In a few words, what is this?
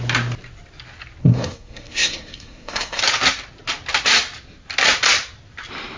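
plastic bricks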